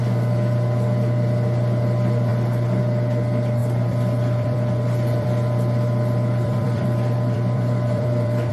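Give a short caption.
Electric food grinder's motor running with a steady low hum as it grinds chopped radish and fruit for kimchi seasoning.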